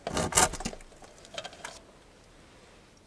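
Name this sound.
bottle cap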